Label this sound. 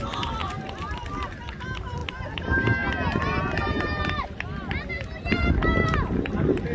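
voices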